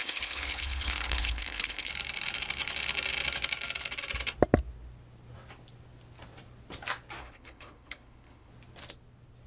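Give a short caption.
Handheld angle grinder running and cutting into a metal castor clamped in a bench vise, to take the castor apart.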